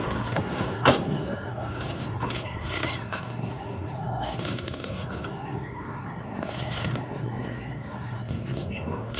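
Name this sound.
leaves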